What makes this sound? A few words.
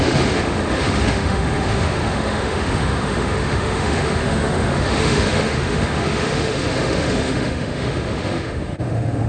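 dirt bike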